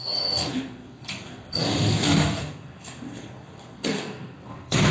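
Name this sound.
PVC panel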